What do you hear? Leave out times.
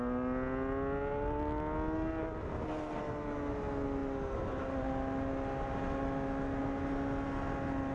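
A 2023 Kawasaki ZX-6R's 636 cc inline-four engine running while the bike is ridden. Its pitch drops, holds, climbs again and eases off several times as the throttle and speed change, over a steady rushing noise.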